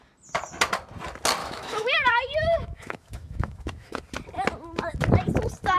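A child's high voice making wordless sounds, with a wavering squeal about two seconds in, among scattered clicks and knocks.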